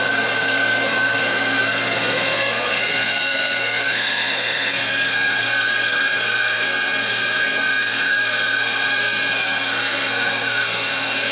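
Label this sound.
machining center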